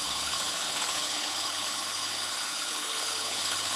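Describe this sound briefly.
A 5-speed electric hand mixer running, its wire beaters whipping liquid to a foam in a glass bowl: a steady motor whir with a thin high whine.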